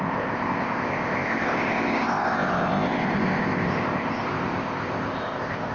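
Road traffic on a multi-lane street: cars driving past with a steady tyre-and-engine hiss, swelling about two and a half seconds in as a vehicle goes by with a steady engine hum.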